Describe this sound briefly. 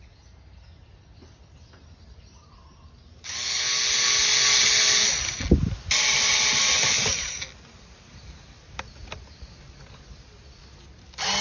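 Electric screwdriver backing rusted screws out of a metal amplifier case.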